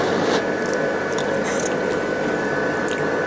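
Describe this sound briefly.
Someone blowing on a hot spoonful of chutney to cool it.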